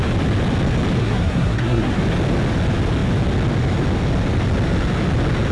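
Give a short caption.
Steady loud noise inside an aircraft cabin in flight: the engines run and air rushes past the open jump door, without letup.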